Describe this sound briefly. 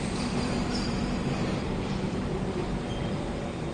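Kawasaki Heavy Industries C151 metro train, GTO-VVVF variant, pulling into a station and braking, its running noise slowly easing as it slows.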